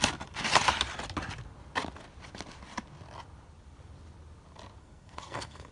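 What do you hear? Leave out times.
The cardboard box and clear plastic insert of a Pokémon card special set being handled and opened: scattered clicks, taps and rustling.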